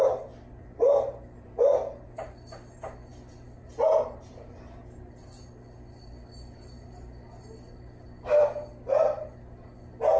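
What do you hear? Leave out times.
A dog barking in short bursts.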